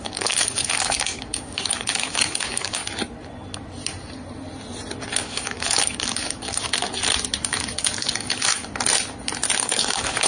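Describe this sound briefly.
Cadbury 5 Star 3D chocolate bar wrapper crinkling and being torn open by hand.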